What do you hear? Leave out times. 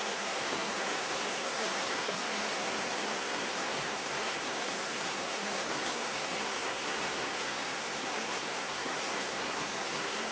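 Shallow, stony forest stream running with a steady rush of water.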